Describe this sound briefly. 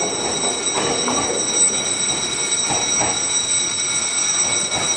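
A Hokuriku Railway 7100-series two-car electric train approaches and passes close by.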